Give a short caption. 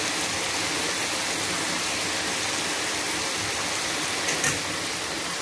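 Chicken and tomato masala with freshly added yogurt sizzling steadily in oil on a tawa.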